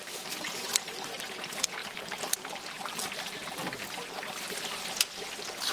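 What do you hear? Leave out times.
Food deep-frying in a vat of hot oil, a steady sizzle with many sharp crackles and pops.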